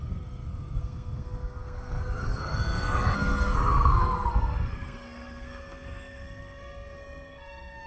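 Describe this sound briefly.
Radio-controlled model airplane's motor running with a high whine that shifts in pitch with the throttle.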